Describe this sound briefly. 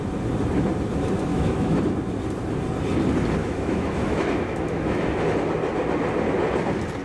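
Running noise of a JR West 221 series electric train: a continuous rumble of steel wheels on rail, broken by repeated short knocks. The car has a flat spot on a wheel, which gives a thudding flat-wheel knock.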